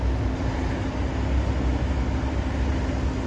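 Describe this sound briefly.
Steady outdoor background noise.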